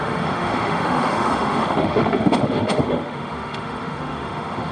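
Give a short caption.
Freight cars rolling past a grade crossing with the crossing bell ringing steadily over the rumble and clatter of wheels.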